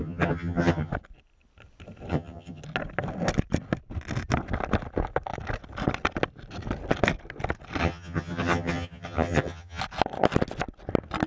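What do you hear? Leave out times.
River current heard through an underwater camera's waterproof housing.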